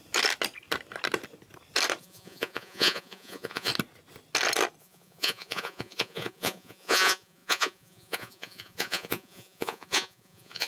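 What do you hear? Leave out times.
Plastic LEGO bricks clicking and clattering as they are picked up, handled and pressed together onto a baseplate: irregular sharp clicks with a few louder rattling clusters.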